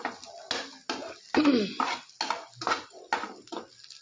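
A spoon clinking and scraping against a pan while stirring spiced roti pieces, in a quick uneven run of knocks and scrapes. The loudest is a scrape about one and a half seconds in that drops in pitch.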